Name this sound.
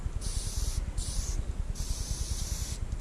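spray can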